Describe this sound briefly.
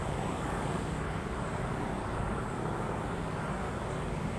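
Steady traffic noise from a busy multi-lane city road: motorcycles, cars and vans passing close by, a constant low rumble.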